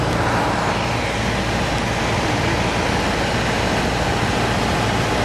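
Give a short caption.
Light single-engine airplane's piston engine and propeller droning steadily, heard from inside the cockpit on a landing approach.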